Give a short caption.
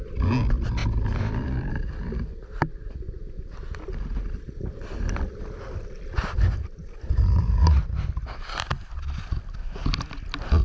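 Muffled underwater rumble from a camera submerged in lake water, with frequent small clicks and knocks and bubbling as the freediver breathes out and kicks with a monofin.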